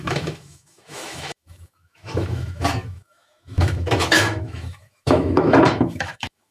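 Hot water being dispensed and poured, in about six separate gushes of roughly a second each, splashing into a plastic scoop and onto the steel top of a gas stove.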